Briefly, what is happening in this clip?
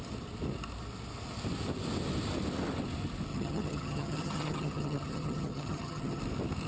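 Wind and road noise picked up by a handlebar-mounted GoPro Hero 2 on a moving bicycle in city traffic.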